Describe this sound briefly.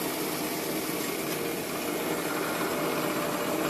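Small electric rice milling machine running steadily as it mills raw paddy.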